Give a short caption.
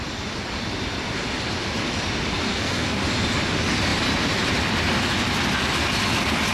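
A freight train led by GE diesel locomotives passing.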